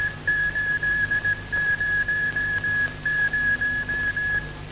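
A steady high-pitched whistle-like tone holds one pitch, cutting out briefly three or four times, over a faint low hum.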